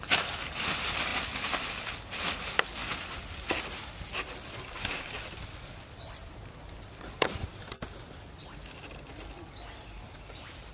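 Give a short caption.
Leaves and branches rustling in repeated bursts as pig-tailed macaques move through the undergrowth and climb the trees.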